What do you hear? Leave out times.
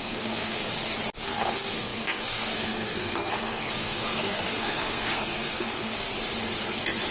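Soaked chana dal deep-frying in hot oil in a metal kadhai: a steady sizzle as the wet lentils cook toward crisp. A perforated steel spoon stirs and scrapes through the pan now and then.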